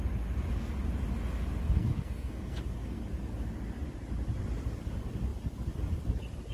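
Wind buffeting the phone's microphone: a low, uneven rumble that swells briefly about one and a half seconds in.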